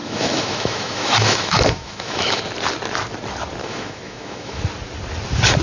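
A metal apple corer being pushed and twisted through a cooking apple, with soft, irregular crunching and scraping of the flesh. A few sharper crunches come about one and a half seconds in and just before the end.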